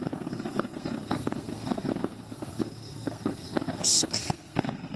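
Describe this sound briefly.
A large starmine firework barrage: aerial shells bursting in rapid, continuous succession, a dense mass of booms and crackling.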